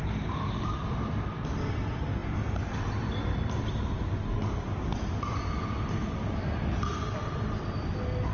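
Pickleball paddles striking the plastic ball in a rally, with more paddle pops from neighbouring courts, irregular sharp hits ringing in a large reverberant hall over a steady low hum.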